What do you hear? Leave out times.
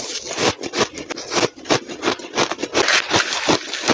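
Dense, rapid crunching of blender-crushed ice being chewed, close-miked.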